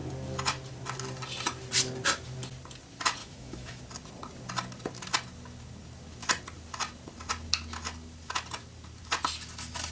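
Hand chisel paring and scraping wood from a routed groove in a stained poplar board: faint, irregular clicks and scrapes as the edge bites the wood, over a low steady hum.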